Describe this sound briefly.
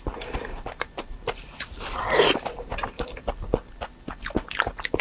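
Close-miked eating sounds.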